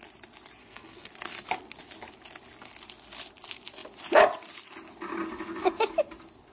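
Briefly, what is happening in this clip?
A pet rat nibbling and tugging at a sheet of dry roasted seaweed: a steady run of small crisp crackles and crinkles.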